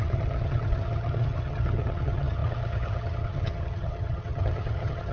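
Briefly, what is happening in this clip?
1969 McCormick 434's 2.5-litre four-cylinder diesel engine running at a steady, unchanging speed, a low, even drone.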